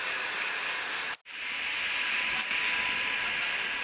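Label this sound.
TIG welder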